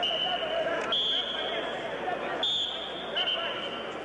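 Referee's whistle blown in a few steady, shrill blasts, each a little different in pitch, over the murmur of an arena crowd. It signals the wrestlers to restart the bout in the standing position.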